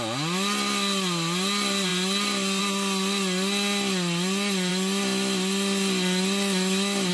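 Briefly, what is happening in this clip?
Gas two-stroke chainsaw running at high revs while cutting a firewood log, its engine note dipping and recovering several times in the first two-thirds.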